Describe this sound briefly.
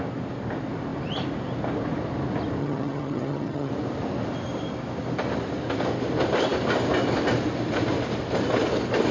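Alco diesel locomotive of the Arkansas & Missouri running with a steady engine drone as it rolls slowly past.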